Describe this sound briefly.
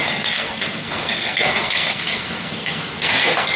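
Nunchaku being swung in fast continuous strikes, the chain and sticks clicking and rattling throughout.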